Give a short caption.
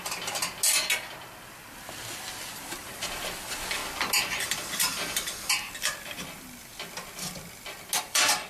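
Irregular metallic clicks, taps and light knocks as the glass front frame of a Bellfires Horizon Bell balanced-flue gas fire is worked loose with a flat release tool hooked over its top edge.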